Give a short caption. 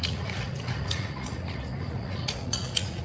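A metal spoon clinking against a ceramic plate of rice a few times as food is scooped, over a steady low hum.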